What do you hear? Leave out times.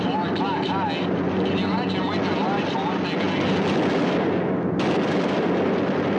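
Steady, loud drone of B-17 Flying Fortress engines, heard continuously with no let-up, with indistinct voices faintly under it at times.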